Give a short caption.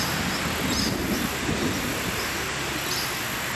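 Outdoor ambience.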